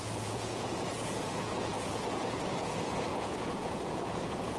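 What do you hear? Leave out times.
WDP-4B EMD diesel locomotive passing at speed.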